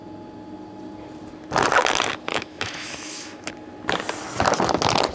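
Plastic mystery-bag packaging crinkling as it is picked up and handled: quiet for almost two seconds, then short bursts of rustle that grow busier near the end.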